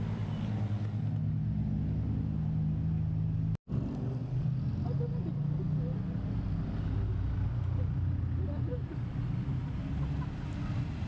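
Road traffic with a nearby motor vehicle engine running, a loud, steady low rumble. It cuts out for an instant about three and a half seconds in.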